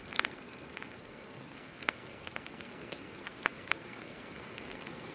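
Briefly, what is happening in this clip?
Footsteps crunching on a rough gravelly lane.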